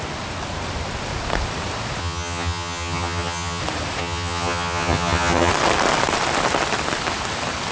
O áudio da paisagem sonora foi gravado no cruzamento onde se encontra a ponte dentro do Parque Trianon, em São Paulo - SP, Brasil, no dia 17 de setembro de 2018, às 12:46pm, o clima estava chuvoso e com ventos leves. Foram usados apenas o gravador Tascam DR-40 com seus microfones condensadores cardióides, direcionados para fora, acoplado em um Tripé Benro.